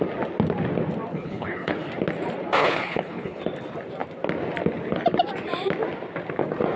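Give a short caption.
Firecrackers popping and crackling, with sharp cracks scattered throughout, under people's voices.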